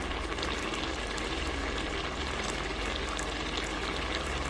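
Thick tomato-based goulash sauce simmering in a pot, its bubbles popping in many small, irregular clicks over a steady low hum.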